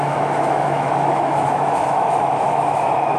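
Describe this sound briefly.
Chennai Metro train running at speed through an underground tunnel, heard from inside the car: a loud, steady rumble of wheels on rail with a low hum underneath and a faint whine that slowly rises and falls in pitch.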